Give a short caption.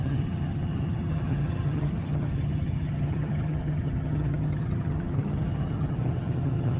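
Harley-Davidson V-twin motorcycle engine running steadily while riding along a highway, with wind and road noise, heard from a camera mounted on the bike.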